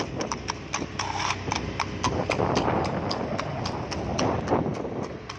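A horse's hooves clip-clopping on an asphalt road at a fast pace: a quick, even run of sharp hoof strikes, several each second, over a steady background noise.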